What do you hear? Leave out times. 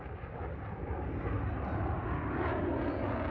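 Loud jet noise from the T-50 Golden Eagle's single turbofan engine as the aircraft passes, with a sweeping whoosh that bends in pitch.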